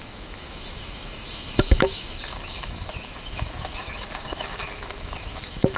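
Sharp knocks, three in quick succession about one and a half seconds in and one more near the end, over faint, wavering high chirps.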